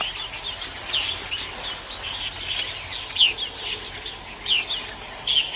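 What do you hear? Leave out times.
Insects trilling steadily at a high pitch, with many short, quick chirps scattered throughout.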